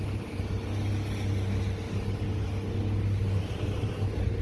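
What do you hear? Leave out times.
Motorboat engine running steadily as the boat cruises, a constant low drone with several steady tones above it, over the rush of water and wind.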